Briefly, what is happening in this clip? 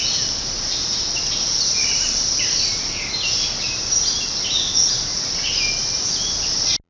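Steady, high-pitched drone of insects in summer woodland, with birds calling over it.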